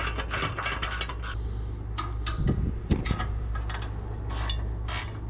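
Sheet-metal exhaust heat shield being worked into place and bolted up under the vehicle: a string of light metallic clinks, taps and scrapes over a steady low hum.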